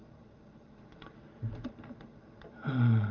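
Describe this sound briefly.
A few scattered, isolated clicks from a computer mouse and keyboard being worked, over a low steady background.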